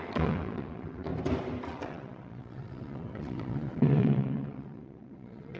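Knocks and thumps of a wooden mesh screen door being handled, with a heavy thud about four seconds in as the door is pushed open.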